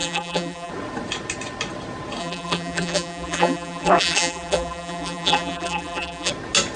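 Small metallic clicks and ticks of an Allen key turning and re-seating in bolt heads and knocking against the aluminium frame extrusion as the bolts are tightened, with a few louder knocks about three and a half seconds in and near the end.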